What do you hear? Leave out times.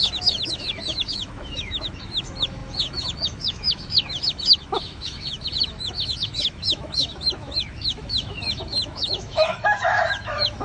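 A group of young chicks peeping: a rapid, continuous stream of short, high peeps that each slide downward in pitch.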